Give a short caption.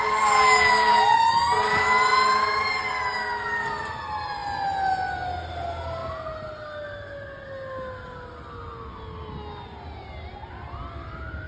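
Fire truck sirens wailing, several overlapping and sweeping up and down, with a slower tone gliding steadily down beneath them.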